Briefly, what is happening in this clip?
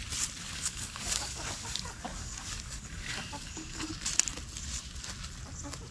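Chickens clucking as they forage.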